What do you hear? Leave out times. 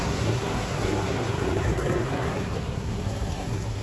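Water spray from a Ryko SoftGloss MAXX 3 touch-free car wash hitting the car, heard from inside the cabin, fading gradually as the spray moves off.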